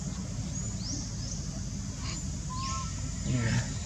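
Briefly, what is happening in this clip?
Outdoor ambience of small birds chirping.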